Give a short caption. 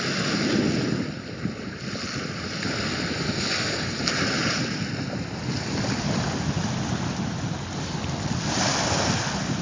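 Small sea waves washing up on a sandy beach, the surf swelling and easing, with wind buffeting the microphone.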